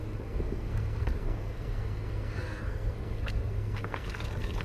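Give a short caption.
Choppy water lapping and slapping against a small boat, over a steady low rumble, with scattered small knocks and ticks.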